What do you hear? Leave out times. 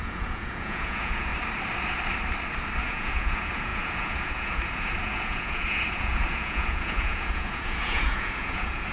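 Steady wind rush on the microphone and the rumble of bicycle tyres rolling on asphalt, heard from a camera moving with a riding cyclist, with a few brief knocks.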